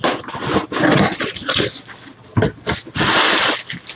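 A cardboard shipping box handled and opened by hand: a run of short crinkles and scrapes of cardboard flaps, with a longer scraping rub just past two and a half seconds in as the boxed helmet inside is slid out against the cardboard.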